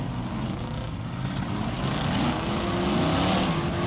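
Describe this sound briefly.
Off-road trucks' engines revving hard while churning through a deep mud pit, the pitch climbing and falling again and again.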